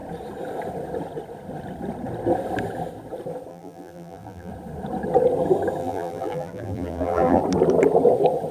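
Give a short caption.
Scuba divers' exhaled bubbles gurgling and rumbling underwater, heard muffled through the water.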